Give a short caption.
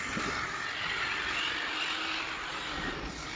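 Corded electric rotary polisher with a foam pad running steadily with a whine, its pad buffing the painted fuel tank and fairing of a motorcycle: the machine-polishing stage of paint correction.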